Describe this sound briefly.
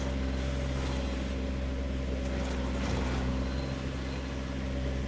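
Stump grinder running steadily, its engine under load as the spinning cutter wheel grinds into a tree stump.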